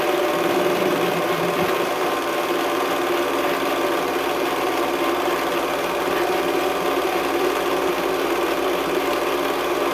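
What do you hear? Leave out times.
Movie projector running steadily: its motor and film mechanism make a continuous mechanical whir with a fixed hum.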